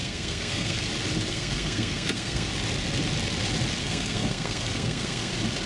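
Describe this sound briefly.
Heavy rain hitting the roof and windshield of a moving car, heard from inside the cabin as a steady hiss.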